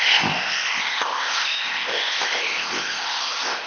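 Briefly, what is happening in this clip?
Electric motors of radio-controlled UTV trucks whining, several at once, their pitch rising and falling as the trucks speed up and slow down.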